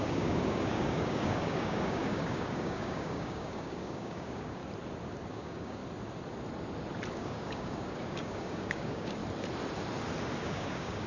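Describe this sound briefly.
Small ocean waves breaking and washing up a sandy beach: a steady surf that swells and eases.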